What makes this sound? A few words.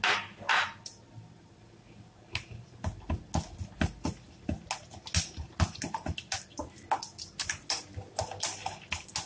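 whisking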